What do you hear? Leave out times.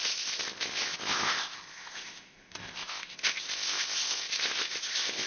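Foil wrappers of 2020 Bowman baseball card packs being torn open and crinkled, pack after pack, almost without a break.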